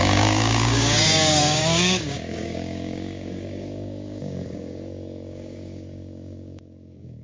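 Off-road motorcycle engine revving loudly at first. It then runs on steadily and grows fainter as the bike rides away down a dirt track.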